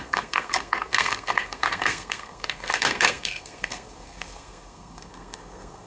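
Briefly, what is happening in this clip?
Yellow Posca paint marker being shaken.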